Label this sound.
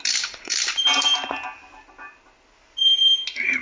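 ratchet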